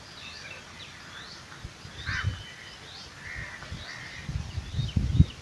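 Birds chirping and calling in the trees, with short high notes scattered throughout and a louder call about two seconds in. Dull low rumbles on the microphone build up over the last second and a half.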